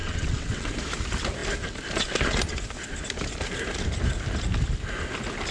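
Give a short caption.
Wind rushing over a helmet or bike-mounted action camera's microphone as a mountain bike descends a rough enduro trail. A steady low rumble of tyres and bike, broken by frequent sharp knocks and rattles from the bike over rough ground.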